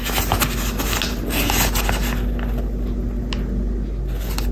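Wrapper of a momiji manju cake crinkling and rustling as it is handled and peeled open by hand, with a run of sharp crackles in the first two seconds or so and a few more near the end.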